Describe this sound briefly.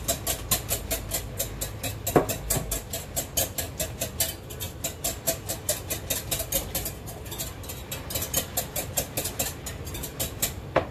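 Wire balloon whisk beating an egg mixture in a glass bowl.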